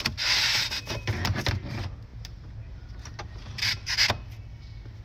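Handling noise from the rear cargo area of a Mercedes-Benz GLB: a long stretch of rustling and scraping near the start, then two short sharp scrapes about three and a half seconds in as the retractable cargo cover is pulled by its handle, with scattered clicks over a steady low hum.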